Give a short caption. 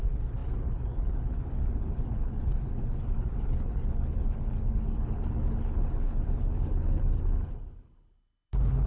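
Steady low road and engine rumble heard inside a Ford Super Duty pickup's cab at highway speed.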